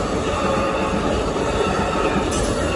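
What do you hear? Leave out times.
Amtrak Auto Train passing at speed behind GE P42DC locomotives.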